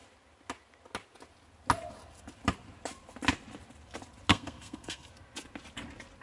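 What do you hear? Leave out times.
Basketball bouncing on an asphalt driveway during one-on-one play.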